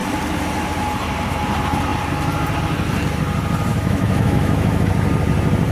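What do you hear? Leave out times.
A 1964 Plymouth Valiant engine idling steadily and cleanly at roughly 700–800 rpm after long storage. Close over the open engine bay it comes with a bright hiss.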